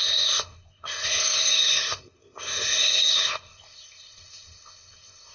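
Kitten meowing in long, drawn-out cries, three in a row, each held on one pitch and then dropping as it ends.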